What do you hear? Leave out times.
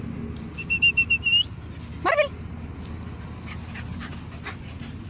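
Manchester terrier whimpering.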